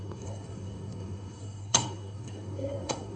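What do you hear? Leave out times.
Scattered light clicks and taps as chicken pieces are set into a glass bowl of flour.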